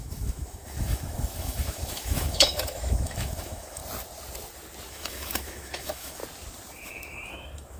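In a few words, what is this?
air compressor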